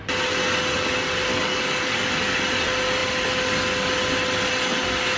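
Vacuum cleaner running steadily: a loud, even rush with a constant hum, switching in abruptly just after the start. It is drawing up dust from sanding the crankshaft's seal surface with emery cloth.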